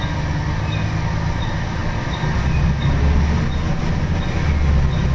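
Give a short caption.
Engine and running noise heard from inside a Wright Solar bus on a Scania chassis as it drives.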